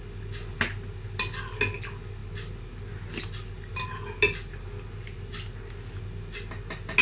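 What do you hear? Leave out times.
Metal spoon clinking against a ceramic soup bowl several times while scooping soup, with quiet chewing between.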